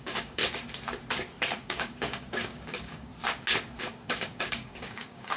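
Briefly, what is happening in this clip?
A deck of tarot cards being shuffled by hand.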